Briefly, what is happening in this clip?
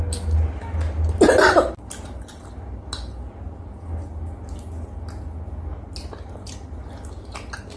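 Close-up eating sounds: repeated wet mouth clicks and smacks from chewing and licking food off the fingers, over a low steady hum.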